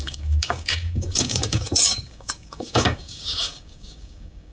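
A string of light metallic clicks and clinks as a steel ruler is handled and laid down on paper on a tabletop, followed near the end by a soft rustle of paper.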